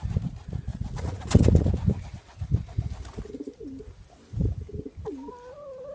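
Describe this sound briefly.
Common wood pigeons cooing: short, deep coo phrases.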